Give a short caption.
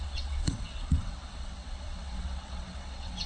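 Nightingale singing faintly: short whistled phrases and rapid runs of repeated notes, with pauses between them, over a low steady rumble.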